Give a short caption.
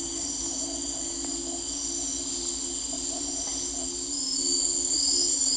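Amazon rainforest insect chorus.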